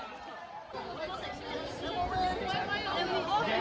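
Group chatter: several young people talking over one another at once, with no single voice standing out.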